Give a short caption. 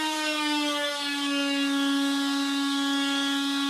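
Festool router with a bearing-guided flush-cut bit running at high speed and cutting a rabbet along a plywood deck edge, a loud steady whine.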